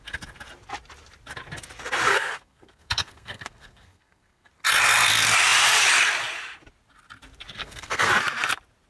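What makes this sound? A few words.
rotary hammer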